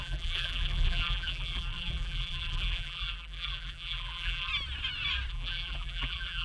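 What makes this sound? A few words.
gull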